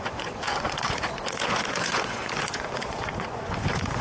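An AutoSock bag being opened and its contents handled: a steady run of irregular rustling and crinkling crackles.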